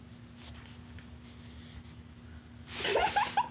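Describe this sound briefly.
A person's stifled, breathy laugh.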